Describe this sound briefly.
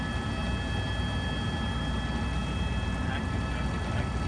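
Helicopter in flight heard from aboard: a steady low rotor and engine drone, with several steady high whining tones from the engine over it.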